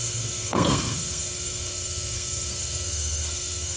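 A pitched baseball smacks into a catcher's mitt once, a sharp loud pop about a second in, over a steady electrical hum.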